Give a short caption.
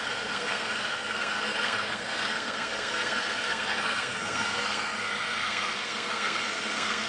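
Hand-held MAPP gas torch burning steadily with a loud rushing hiss, its flame played on a crucible to melt sterling silver.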